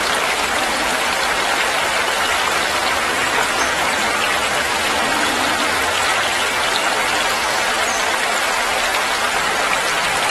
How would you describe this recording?
The thirteenth distance post in HK Trail, located at the south-west side of the Peak. You can hear the running water stream and some morning birds. 港島徑第十三個標距柱，位於太平山頂西南面。你可以聽到潺潺流水聲和晨早的鳥鳴。, #Water, #Stream, #Bird, #Plane